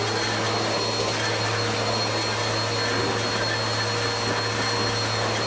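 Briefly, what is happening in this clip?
Bissell PowerForce upright vacuum cleaner running steadily, a low motor hum and a thin high whine over the rush of air drawn through the hose. It is being run after its clog was cleared, to test the suction.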